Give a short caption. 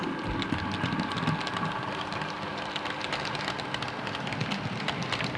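OO gauge model diesel multiple units running on the layout: a steady motor hum with irregular light clicking of the wheels over rail joints and pointwork.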